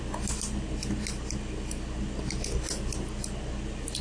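A run of about a dozen light, separate clicks of keys being pressed, as an inverse tangent of 312 over 168 is punched into a calculator.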